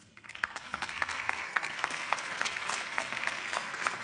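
Audience applauding, starting about half a second in and quickly building to a steady, dense clapping.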